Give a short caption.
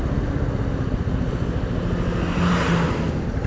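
Royal Enfield Classic 350 single-cylinder engine running under way.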